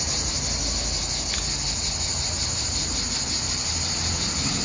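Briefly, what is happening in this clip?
Insects chirring steadily outdoors, a dense, high-pitched, rapidly pulsing drone that does not let up, with a low rumble underneath.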